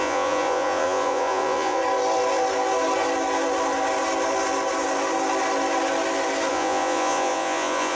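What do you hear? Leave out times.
Diesel locomotive air horn on CREX 1525 sounding one long continuous chord of several notes.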